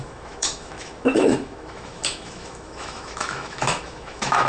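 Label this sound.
chewing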